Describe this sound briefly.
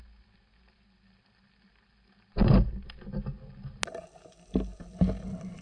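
Underwater sound heard through a diver's camera: a steady droning hum with water gurgling and irregular knocks.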